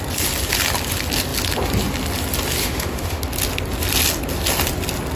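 Soft rustling and crinkling of gift wrapping and packaging being handled, with scattered light clicks, over a steady low hum.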